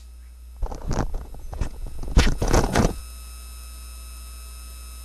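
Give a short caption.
Handling noise.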